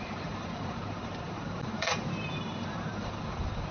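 A screwdriver backs screws out of a home theatre unit's back panel: quiet handling over a low steady hum, with one sharp click about halfway through and a fainter click near the end.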